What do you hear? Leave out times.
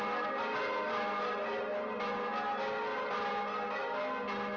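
A Bolognese-style 'quarto' of four medium-weight bronze church bells, hung in a wooden frame, rung in a 'doppio', heard close up inside the belfry: strokes follow one another quickly and their tones overlap into a dense, continuous ringing that slowly gets a little quieter. The ringer describes the bells as of quite poor quality.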